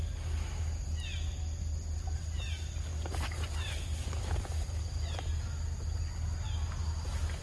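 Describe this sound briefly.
Outdoor ambience.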